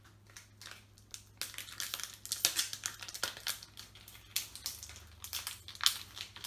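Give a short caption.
A foil trading-card booster pack wrapper crinkling and crackling as it is torn open. A few scattered crackles come first.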